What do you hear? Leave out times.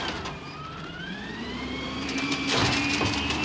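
Peterbilt 320 garbage truck with an Amrep automated side-loader arm, its engine revving up and down with a rising and falling whine as the arm cycles.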